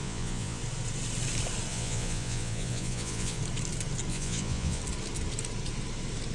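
Brush fire burning through leaf litter and undergrowth, crackling and popping, with the pops thickest in the middle, over a steady low rumble.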